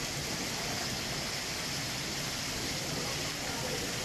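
Heavy thunderstorm downpour: a steady, loud rush of rain pouring onto parked cars and the street.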